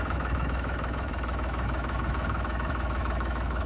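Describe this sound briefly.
Tractor engine running steadily, spliced together in three pieces.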